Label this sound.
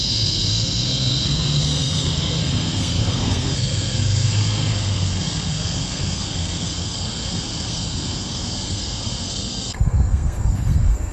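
insects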